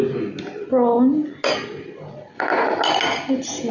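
Metal spoon clinking against ceramic bowls and plate during a meal: one sharp clink about one and a half seconds in, then a quick cluster of clinks with a brief ringing tone a little later.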